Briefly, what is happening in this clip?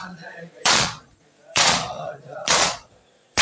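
A crowd of mourners doing matam, striking their bare chests with open hands in unison.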